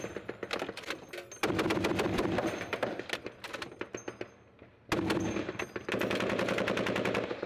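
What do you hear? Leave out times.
Loud, close-up fire from a .50 calibre M2 Browning heavy machine gun, rapid evenly spaced shots in long bursts.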